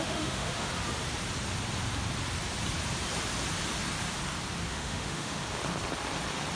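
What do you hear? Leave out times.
Heavy rain pouring onto a flooded street: a steady hiss of rain striking standing water and wet pavement.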